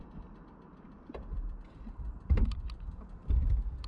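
Scattered clicks and a few short low thumps from someone handling a stalled Vento Rocketman 250 motorcycle that has run out of fuel; its engine is not running.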